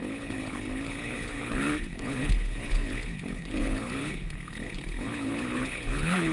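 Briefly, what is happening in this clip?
Dirt bike engine revving up and down, its pitch rising and falling with the throttle.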